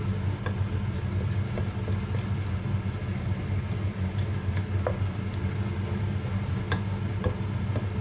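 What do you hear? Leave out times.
A steady low hum with a wooden spoon stirring thick semolina halva in a stainless steel pot. The spoon gives scattered scrapes and knocks against the pot.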